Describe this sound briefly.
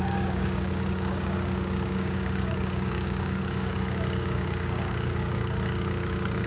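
Vehicle engine idling, a steady low hum that holds even throughout.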